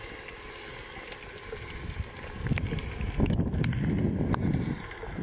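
Underwater sound of a freediver swimming with the camera: a steady hiss of water, then from about halfway louder rushing and low rumbling of water moving against the camera, with a few sharp clicks.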